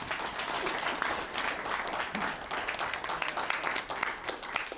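Audience applauding: many hands clapping densely and at once.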